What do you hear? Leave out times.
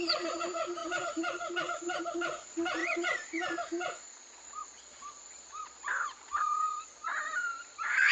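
Wild animal calls.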